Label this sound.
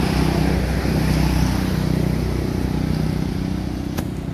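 engine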